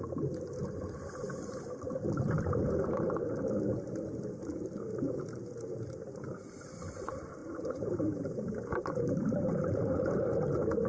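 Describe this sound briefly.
Scuba diver's breathing heard through an underwater camera.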